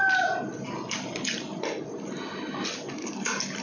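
Close-miked eating sounds: chewing, lip smacks and sharp wet mouth clicks at irregular intervals as food is eaten by hand, with one louder smack near the end. A rooster's crow trails off in the first half second.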